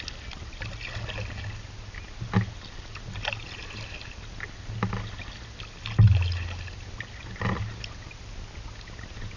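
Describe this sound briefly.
Canoe being paddled on calm water: a low steady wash of water with scattered knocks of the paddle against the canoe, two of them sharp and loud.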